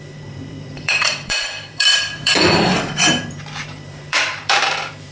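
Ceramic plates and a spoon knocking and clinking as spices are tapped and scraped off a plate into a bowl: a few sharp knocks, a longer scrape near the middle, then two more knocks.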